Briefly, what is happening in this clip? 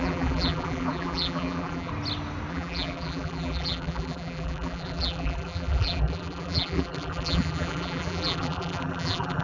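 Airbus A319 jet engines running at idle thrust as the airliner taxis: a steady low rumble with a faint whine that slowly drifts in pitch.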